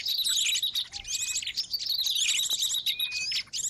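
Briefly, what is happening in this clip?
Bird-lure (suara pikat) recording of several small songbirds calling over one another: a dense, continuous run of high chirps, rapid trills and repeated falling whistles.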